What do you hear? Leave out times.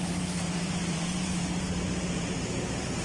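Steady machinery drone: a constant low hum over an even hiss, unchanging throughout.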